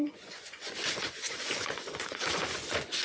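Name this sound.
rustling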